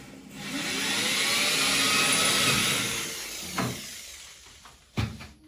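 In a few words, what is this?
power drill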